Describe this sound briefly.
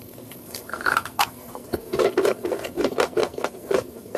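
Close-miked crunching of chalky white slate pieces being bitten and chewed: rapid sharp crackles and snaps coming in dense clusters, over a faint steady hum.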